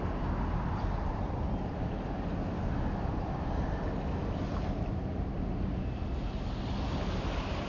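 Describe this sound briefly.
Steady low rumble of boat engines mixed with water noise, with wind buffeting the microphone.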